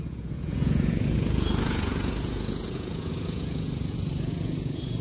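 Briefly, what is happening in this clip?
Indian street traffic: engines and road noise running steadily.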